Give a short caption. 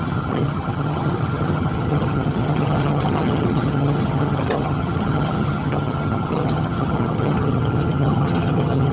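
City bus driving along a road, heard from the driver's cab.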